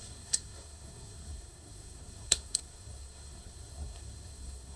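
A few light, sharp clicks from handling small parts while testing a capacitor in a component tester, over a low steady hum.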